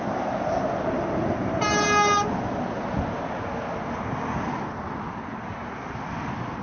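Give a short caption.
Traffic passing one vehicle after another on a fast main road, lorries and cars swelling up and fading away.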